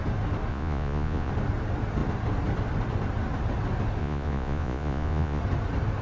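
Steady, deep rumble of heavy machinery running, even in level and pitch throughout.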